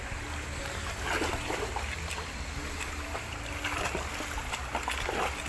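Water splashing and sloshing as a dip net is pushed and swept through a shallow stream along a grassy bank, over the steady rush of flowing water. Louder sloshes come about 1.2, 3.5 and 5.2 seconds in.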